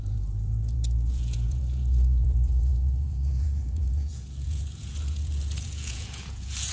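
A steady low rumble, with short rustles of vegetation brushing past, the loudest near the end.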